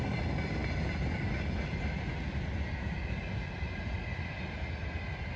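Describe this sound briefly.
Freight train of hopper wagons and gondola cars rolling past close by: a steady rumble of steel wheels on rail with the clickety-clack of wheels over rail joints and a faint high squeal.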